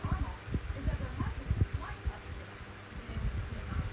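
Comfort Zone 8-inch high-velocity fan running, its airstream buffeting the microphone in irregular low rumbles over a faint steady motor hum.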